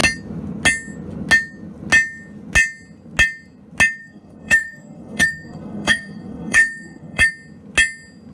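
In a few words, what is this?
hammer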